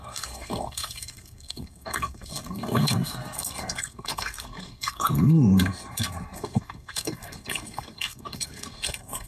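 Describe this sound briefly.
Close-up chewing and lip smacking from a person eating meat with the fingers: many short wet clicks and smacks throughout.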